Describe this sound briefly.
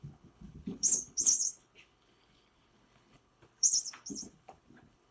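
Kittens playing and scrambling.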